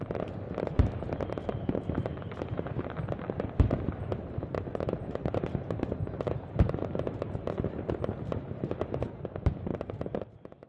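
Aerial fireworks display: a dense run of bangs and crackling, with heavier deep booms about every three seconds. It fades away near the end.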